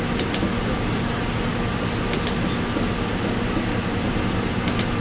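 Computer mouse clicking: three short double clicks, about two seconds apart, over a faint steady room hum.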